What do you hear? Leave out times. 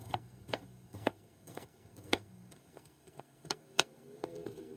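Kitchen knife chopping a tomato on a wooden cutting board.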